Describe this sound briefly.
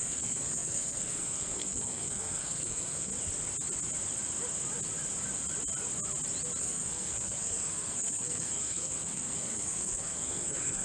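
Insect chorus.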